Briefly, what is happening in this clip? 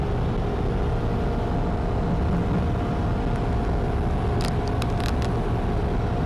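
Maserati heard from inside the cabin at close to top speed, about 300 km/h in sixth gear: a loud, steady drone of engine, wind and road noise with several unchanging tones, holding a constant flat-out speed.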